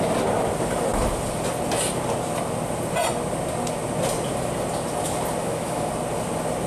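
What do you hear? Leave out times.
Kitchen background with a steady machine hum, broken by a few knocks and clinks of dishes and utensils.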